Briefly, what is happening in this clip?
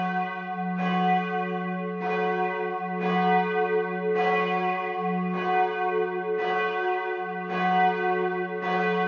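Church bells of Bremen's St. Petri Cathedral swinging and ringing.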